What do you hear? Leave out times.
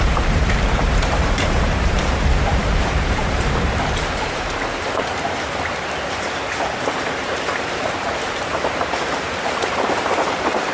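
Steady rain falling on leaves, with frequent sharp ticks of single drops.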